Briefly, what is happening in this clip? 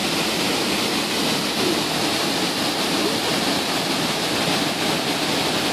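Waterfall pouring into a pool, with water rushing over rocks: a steady, even rush of water.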